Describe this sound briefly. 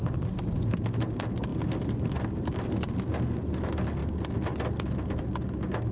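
Rain striking a moving car's roof and windscreen, heard from inside the cabin as a dense, steady run of small ticks over a low, even rumble of tyres on the wet road.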